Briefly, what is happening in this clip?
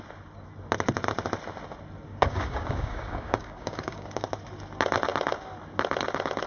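Blank small-arms fire from a battle re-enactment: machine-gun bursts and single rifle shots cracking in quick succession throughout.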